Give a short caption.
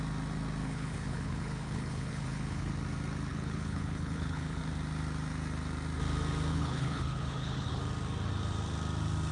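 A 2003 Great Dane 52-inch stand-on mower's engine running steadily under load while it cuts tall grass.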